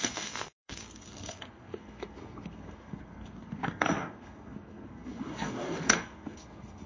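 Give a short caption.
Hands rummaging through clothes and toiletries in a packed suitcase: fabric rustles in several short bursts, and small bottles, tins and containers click and clink as they are picked up and handled.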